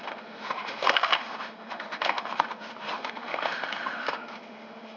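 Cardboard packaging handled and opened by hand: irregular scraping, crinkling and tapping of a small box's flaps and contents, loudest about a second in and quieter near the end.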